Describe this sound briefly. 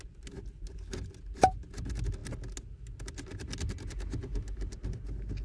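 Pioneer car stereo head unit being worked loose and pulled out of the dashboard: repeated small plastic-and-metal clicks and rattles.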